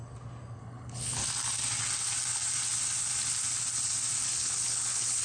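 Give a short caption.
Raw steak sizzling in a hot ridged grill pan.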